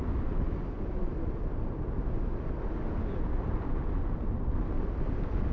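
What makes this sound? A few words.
wind noise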